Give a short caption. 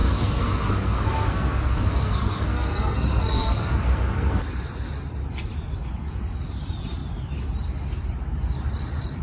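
Outdoor park ambience: a steady low rumble with scattered short, high bird chirps.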